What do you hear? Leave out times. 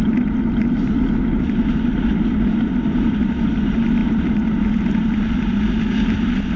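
Steady wind and tyre rumble from a time-trial bicycle riding fast on asphalt, picked up by a GoPro mounted on the bike, with a constant low hum.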